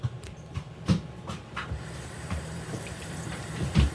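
Scattered light knocks and rustles close to the microphone over a steady low hum.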